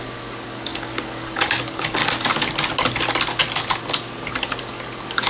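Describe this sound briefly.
Typing on a computer keyboard.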